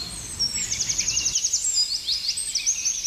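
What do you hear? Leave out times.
Several small songbirds singing at once, a dense chorus of overlapping chirps and quick high trills.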